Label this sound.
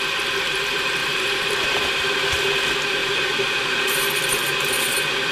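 drone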